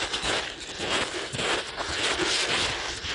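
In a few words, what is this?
footsteps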